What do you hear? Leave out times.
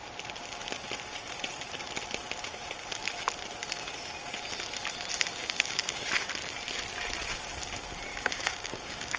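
Small wood campfire crackling, with scattered irregular pops and snaps as a banana-leaf-wrapped egg parcel grills on its embers.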